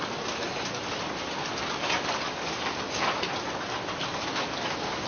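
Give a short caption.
Scattered clicking of several computer keyboards being typed on at irregular moments, over a steady room hum.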